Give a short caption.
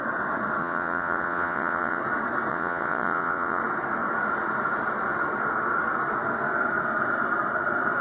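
Hand-held gas torch flame hissing steadily as it heats a bending-brake tension rod for bending.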